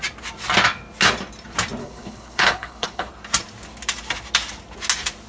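A kitchen knife saws through a frozen French bread loaf: a run of sharp, irregular crunching strokes through the hard crust, loudest about a second and about two and a half seconds in. It is slow going with a knife that lacks a serrated edge.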